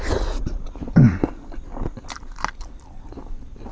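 Close-miked chewing of a mouthful of rice and pickle eaten by hand, with wet mouth clicks and lip smacks. A short hum comes about a second in.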